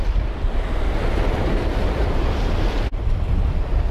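Waves breaking and washing over rocks at the water's edge, with wind buffeting the microphone as a low rumble. The sound cuts out for an instant about three seconds in.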